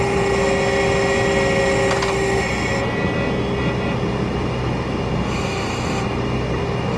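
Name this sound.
skid steer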